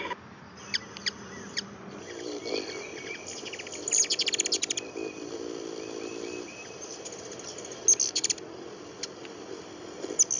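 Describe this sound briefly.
Hummingbird chatter: short bursts of rapid, high clicking chips, heard several times.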